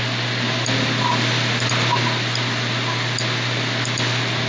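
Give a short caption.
Computer mouse button clicking about fifteen times at uneven intervals, some clicks in quick pairs, as clone-stamp dabs are applied. A steady low hum runs underneath.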